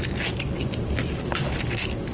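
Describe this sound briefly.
Close-up chewing of a mouthful of fried egg noodles.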